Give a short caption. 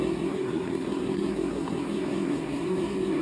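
Aermacchi Ala d'Oro 350's single-cylinder four-stroke engine at racing revs, heard from on board.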